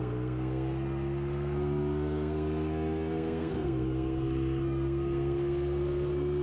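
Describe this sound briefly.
Amigo Rocky 125 (Honda CT70 clone) single-cylinder four-stroke engine through an aftermarket pit bike exhaust, accelerating through the gears.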